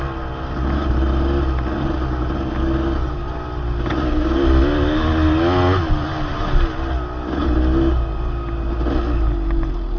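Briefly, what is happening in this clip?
Dirt bike engine running under way, its pitch rising and falling again and again with the throttle, over a low rumble.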